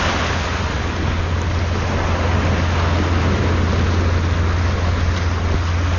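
Small waves washing onto a sand and pebble beach, a steady surf hiss, with wind rumbling low on the microphone.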